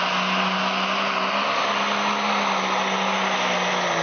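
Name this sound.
tractor engine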